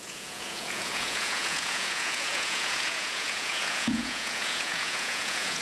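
Audience applauding, building up over the first second and then holding steady, with a brief voice heard through it about four seconds in.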